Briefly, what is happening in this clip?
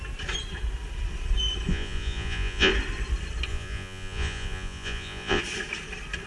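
Natural-gas (CNG) automated side-loader garbage truck running as it creeps along, a steady low engine rumble.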